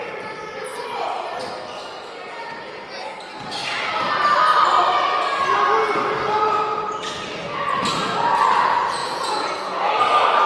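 A basketball bouncing on a gymnasium's hardwood court, with players and spectators talking and calling out.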